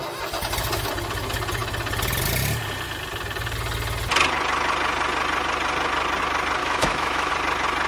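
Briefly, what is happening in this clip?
A tractor engine starting.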